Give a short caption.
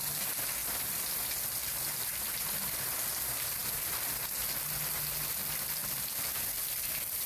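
Heavy rain pouring down steadily, splashing onto a water-covered paved yard.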